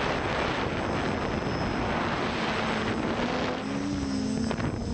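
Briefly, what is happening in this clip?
Quadcopter's T-Motor brushless motors and propellers running in flight under a loud rush of wind.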